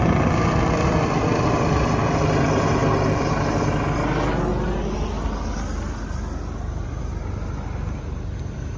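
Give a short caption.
Steady low engine hum.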